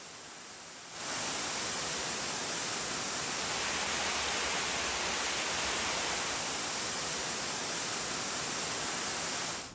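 Waterfall rushing: a steady, even noise of falling water that comes in loud about a second in and cuts off suddenly near the end, with only a faint hiss before it.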